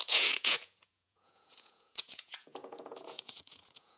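Masking tape being ripped off its roll and torn into strips: a loud sharp rip at the start, then a longer buzzing pull of tape off the roll between about two and three and a half seconds in.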